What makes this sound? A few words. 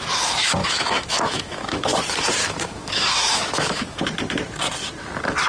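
book pages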